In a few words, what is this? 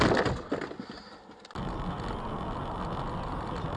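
car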